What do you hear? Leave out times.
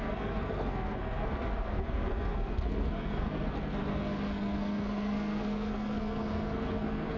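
2011 Corvette Z06's 7.0-litre LS7 V8, heard through its factory exhaust from between the mufflers, at a steady, light-throttle cruise.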